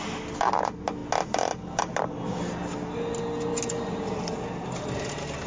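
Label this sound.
disconnect tool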